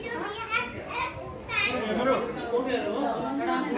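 Background chatter of several people, children's voices among them, talking and calling out.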